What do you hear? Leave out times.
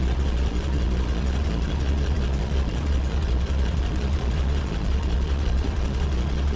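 Airboat engine and propeller running steadily under way, a loud constant drone.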